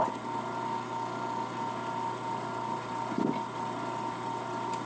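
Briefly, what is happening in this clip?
Small lathe switched on, its motor humming steadily while a rosewood bead piece with silver wire inlay spins, with stretches of rubbing hiss as a hand works the turning wood.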